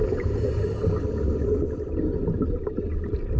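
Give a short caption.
Scuba diver breathing underwater through a regulator.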